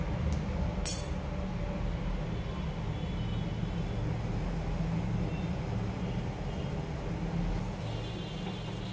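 Gas stove burner running steadily under a steel saucepan of chirata decoction heating toward the boil, with one sharp click about a second in. The liquid starts to bubble near the end.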